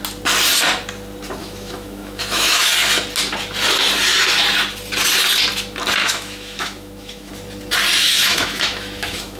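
Freshly sharpened kitchen knife slicing through a sheet of paper: about half a dozen short papery hissing strokes with pauses between them. The cuts come from a smooth, clean paper-cutting test of the edge just put on with water stones.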